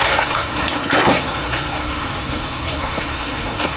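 Water splashing and sloshing in a fish pond, with a louder splash about a second in.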